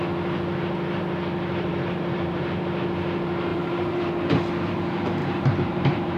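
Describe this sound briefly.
Whirlpool FSCR90425 front-loading washing machine in its 800 rpm spin, its motor and drum giving a steady, even hum.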